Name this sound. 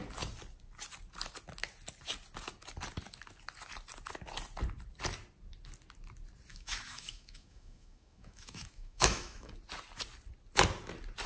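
slime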